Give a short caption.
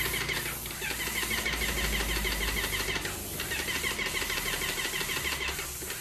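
E-Power X9 airless paint sprayer running while the gun sprays: its motor-driven pump makes a steady, fast mechanical chatter.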